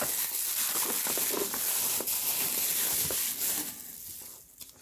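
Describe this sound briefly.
Clear plastic bag crinkling and rustling as a rotary tool is unwrapped from it by hand, in three bouts.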